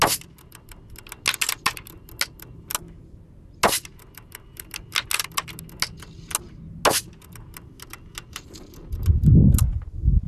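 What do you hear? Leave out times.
Irregular sharp clicks and quick clusters of ticks from a custom HM1000X PCP air rifle being cocked and fired over a chronograph that has a printer.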